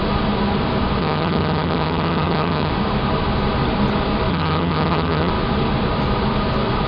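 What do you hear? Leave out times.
Steady background hiss with a faint low hum, unchanging throughout: room tone or recording noise, with no distinct event.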